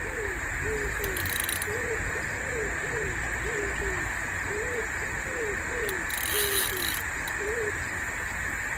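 A bird calling a rapid series of short, low notes, about two a second, each a quick rise-and-fall or falling slide, stopping a little after seven and a half seconds in. Faint rustles come around one and a half and six and a half seconds in, over a steady background hiss.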